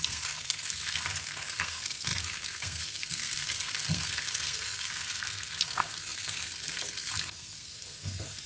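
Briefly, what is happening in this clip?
Butter and olive oil sizzling in a frying pan as sliced shallots and walnuts fry, stirred with a silicone spatula that scrapes and taps against the pan now and then.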